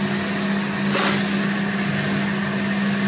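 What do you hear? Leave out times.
Sammic SL1200BP hood-type commercial dishwasher running its final rinse: a steady motor and pump whine.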